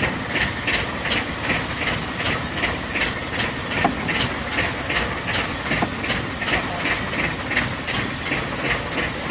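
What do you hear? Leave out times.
Fishing boat's engine running steadily.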